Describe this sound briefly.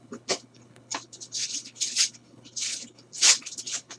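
A foil trading-card pack being torn open and crinkled by hand. A couple of sharp clicks come first.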